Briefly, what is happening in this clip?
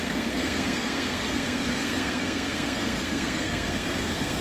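Freight train of flat wagons hauled by an E.652 electric locomotive rolling past.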